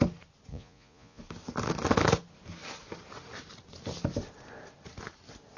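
A deck of tarot cards being shuffled by hand: irregular rustling and slapping of cards, loudest about two seconds in.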